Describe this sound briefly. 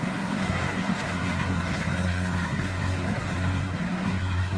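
Kubota rice combine harvester working in the crop.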